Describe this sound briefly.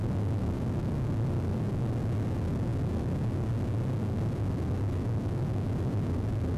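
Harsh noise wall: a loud, unchanging wall of dense noise, heaviest in the low rumble, with no rhythm, tones or breaks.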